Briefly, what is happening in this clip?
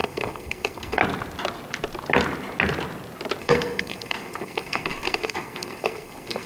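Sharp percussive hits at irregular intervals, made at a concrete building wall and picked up from across an open lot.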